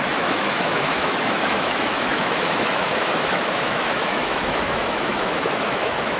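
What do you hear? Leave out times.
Steady rush of a small river in spring flood pouring in white-water rapids over stepped dolomite ledges.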